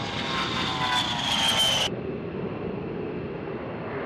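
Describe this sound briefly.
A-10 Thunderbolt II's twin turbofan engines whining as it takes off and passes, the whine falling in pitch.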